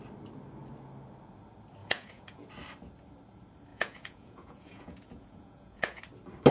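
Self-adjusting wire stripper snapping shut on thin wires: about six sharp clicks, one every two seconds or so, then three in quick succession near the end.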